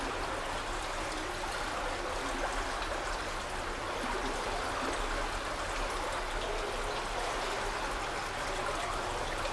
Soundscapes > Nature
A recording of water from a small stream passing through a trash screen.
ambience, field, flowing, Re, recording